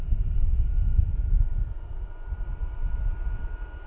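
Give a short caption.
Boeing 747 freighter's four turbofan engines whining steadily at low thrust as the jet taxis and turns toward the runway, heard from a distance, over a gusty low rumble of wind on the microphone.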